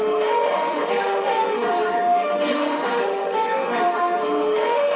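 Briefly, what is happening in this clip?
A ring of six church bells, tenor 13 cwt, rung full circle on ropes, striking one after another in continuous descending runs, the rhythm of English change ringing.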